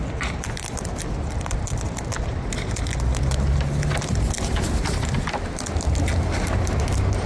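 Sulphur-crested cockatoo cracking seed husks with its beak: a stream of irregular sharp clicks and crackles.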